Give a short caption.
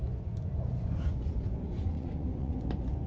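MTR Island Line Q-Train running, heard inside the passenger car: a steady low rumble from the wheels and running gear, with a couple of light knocks.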